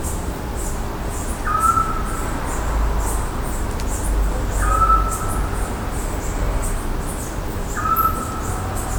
night sonic scape with small owl, crickets, bats, cars
Trieste, Italy, 7 September 2013